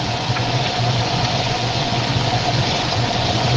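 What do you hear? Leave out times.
Potato sticks frying in oil in a pan.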